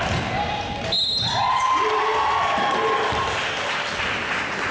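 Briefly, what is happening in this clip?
Overlapping voices of players and spectators talking and calling out in a large, echoing gym, with basketballs bouncing on the hardwood court.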